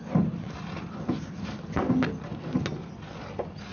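Several scattered light clicks and knocks from hands working on parts of a small aircraft engine, the sharpest about halfway through.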